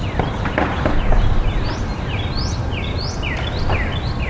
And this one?
Soundscapes > Urban
AMBSubn-Spring Madisonville Neighborhood Midday with traffic QCF Cincinnati ZoomH4n
Neighborhood Afternoon with passing traffic